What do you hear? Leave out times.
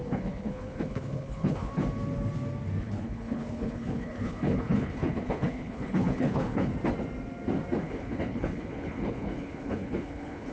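Hankyu 7000 series electric train car heard from above its bogie while accelerating: the traction motors and gears whine, several tones rising slowly in pitch as the train gathers speed. Wheels clack over rail joints throughout. This car is very loud compared with others of its class.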